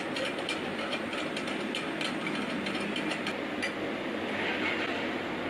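A quick, irregular run of small metal clicks as a brass ring is fitted onto a lamp socket inside a brass-framed glass lampshade; the clicks stop about four seconds in.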